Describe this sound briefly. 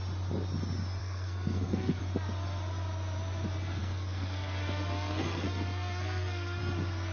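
Parrot Anafi quadcopter's propellers whining as it hovers in to land, several high tones wavering as the motors adjust. Irregular low rumbles come in and out.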